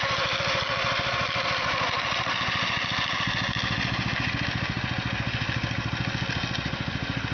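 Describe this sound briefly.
Small engine of a HAK two-wheel walk-behind tractor running steadily while its spring-tine hoes rake through a gravel-and-shell path, with a scratchy rasp of tines on gravel over the engine.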